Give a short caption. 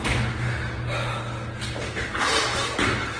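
A man breathing hard, out of breath from burpees.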